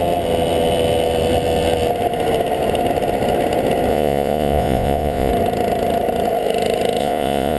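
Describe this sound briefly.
1971 Tunturi Maxi moped's two-stroke engine running steadily at riding speed.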